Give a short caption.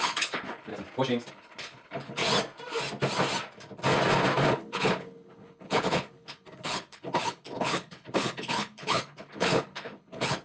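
A driver backing screws out of a cash drawer's steel bottom cover, heard as an irregular series of short metallic scraping and rasping strokes.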